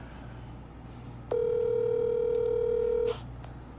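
Telephone ringback tone from an outgoing call, heard over speakerphone: one steady beep about two seconds long, starting about one and a half seconds in.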